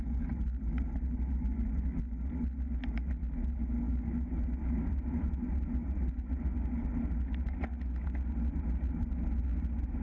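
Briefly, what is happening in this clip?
Steady wind rumble on the microphone of a camera riding on a moving bicycle, heaviest in the low end.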